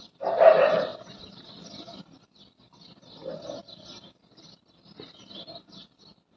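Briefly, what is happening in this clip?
Slow sipping and swallowing of water from a steel tumbler, in small mouthfuls.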